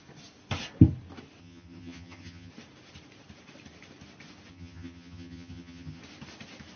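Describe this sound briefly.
Flour being sifted through a round hand sieve shaken back and forth: a soft, continuous swishing and rustling.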